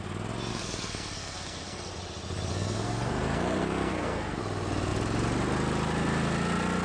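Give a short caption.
Lifted Wheel Horse mud mower's engine revving up and down over and over as the tractor churns through deep mud and water.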